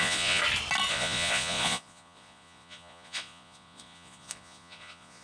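Hot coals clattering and scraping as they are shovelled onto the cast-iron lid of a Lodge 12 Dutch oven, a dense run of clinks for about two seconds. Then it goes almost silent, with a few faint ticks.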